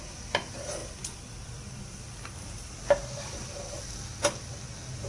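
A metal ladle clinking against a frying pan and a steel bowl several times as fried dry fish pieces are lifted out, over a soft steady sizzle of hot oil. The loudest clinks come about three and four and a half seconds in.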